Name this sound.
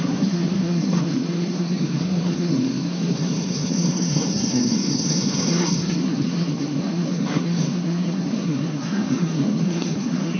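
insect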